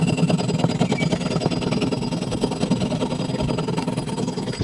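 Hacksaw cutting through the wooden axe handle where it sticks out of the axe head's eye, in continuous sawing strokes that stop just before the end.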